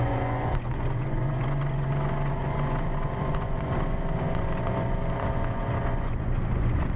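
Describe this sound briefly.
Turbocharged LSX V8 in a Mazda RX-7, heard from inside the cabin on a drag strip pass.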